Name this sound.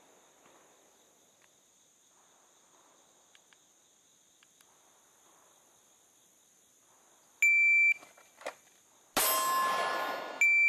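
gunshot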